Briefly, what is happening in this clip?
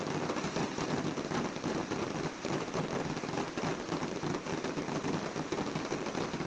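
Aerial fireworks going off in a dense, continuous barrage: overlapping bangs and crackling with no pause.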